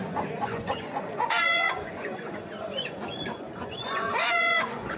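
Caged live chickens calling, with two loud, short calls about a second and a half and four and a half seconds in, and fainter chirps and clucks between them.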